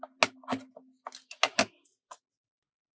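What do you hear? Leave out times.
Hard plastic album and storage cases being handled on a table.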